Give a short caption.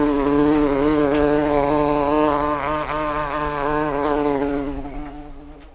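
Wasps buzzing.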